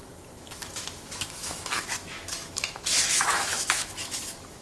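Pages of a picture book rustling and crinkling as it is handled and lowered, with scattered small taps and a louder rustle about three seconds in.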